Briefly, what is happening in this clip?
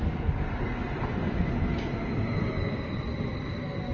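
A train passing close by: loud, continuous rumble of wheels on rails, with faint steady high-pitched tones and a whine that slowly falls in pitch.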